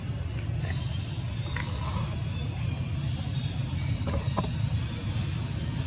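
Forest ambience: a steady high-pitched insect drone over a low rumble, with a few faint clicks.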